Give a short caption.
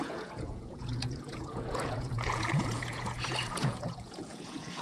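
Water sloshing and splashing around a small boat's hull, with scattered knocks and clicks and a low hum that comes and goes.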